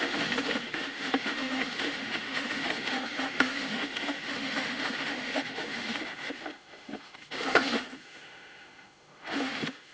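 Sewer inspection camera's push cable being fed quickly down the line, the reel and cable rattling and clicking steadily. The rattle eases after about six and a half seconds, with a sharp knock near eight seconds and a short burst near the end.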